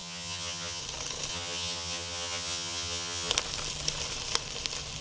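Roast beef searing in a preheated Nutri Stahl 8-quart roaster: a steady sizzle with scattered small crackles.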